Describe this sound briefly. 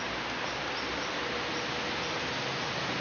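Steady hiss of falling rain.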